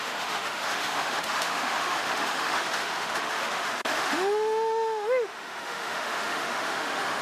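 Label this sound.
rain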